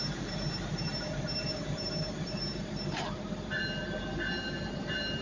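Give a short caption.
Stadler GTW diesel railcar running steadily while stopped at a platform, its diesel power module giving a low hum.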